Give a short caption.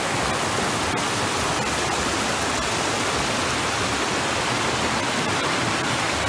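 Shallow rocky stream rushing and splashing over stones, a steady loud rush of water.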